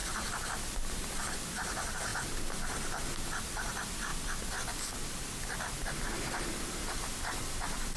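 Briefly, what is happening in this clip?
Sailor 1911S Fresca fountain pen's zoom nib writing on notebook paper.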